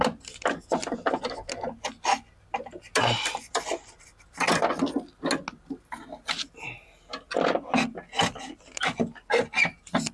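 Irregular light clicks and knocks of a Gen 3 Toyota Prius ABS actuator unit, metal and plastic, being wiggled loose by hand and lifted out of its bracket, coming thicker and louder near the end.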